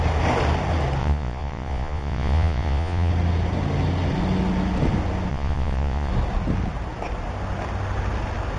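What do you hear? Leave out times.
Wind buffeting the camera's microphone.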